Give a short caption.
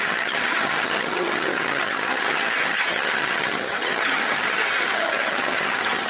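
Stiga table hockey in play: sharp plastic clicks and clacks of the puck and the rod-driven players, many in quick succession, over a steady murmur of voices in a busy hall.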